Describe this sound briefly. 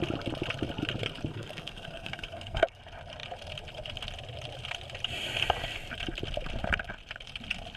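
Scuba regulator breathing heard underwater.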